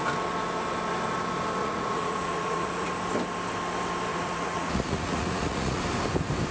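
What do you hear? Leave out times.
Steady machinery hum of a replenishment ship's deck gear, mixed with rushing wind and sea, carrying a few steady tones; the mix shifts abruptly a few times.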